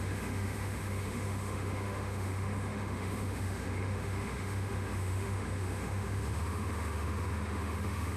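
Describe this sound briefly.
Engine of a Teledyne Princeton D-5000 truck-mounted forklift running steadily as it carries and lowers a pair of one-ton limestone quarry blocks.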